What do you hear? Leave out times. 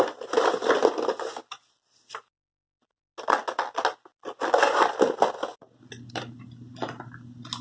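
Paper and plastic packaging crinkling and rustling in two long bursts as a kids' tablet box is opened and its inner paper wrapping pulled out, with scattered clicks of handling.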